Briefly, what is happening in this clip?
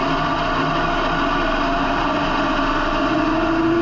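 Dirt-track super saloon race car's engine running at low speed, heard from inside the cockpit.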